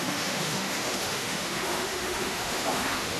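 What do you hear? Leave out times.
Floodwater rushing and gushing indoors.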